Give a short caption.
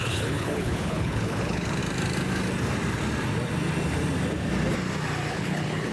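Busy street ambience: motorbike and car traffic running steadily, with people's voices mixed in.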